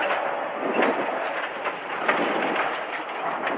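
Mitsubishi Lancer Evolution IX rally car, with its turbocharged four-cylinder engine, driven hard on a gravel stage and heard from inside the cabin: a steady road and engine noise, with loose stones rattling and pinging off the underbody in many sharp clicks.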